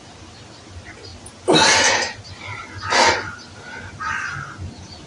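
A man breathing hard from the effort of dumbbell curls: a loud, forceful exhalation a little over a second in, a second shorter one about a second and a half later, then several softer breaths.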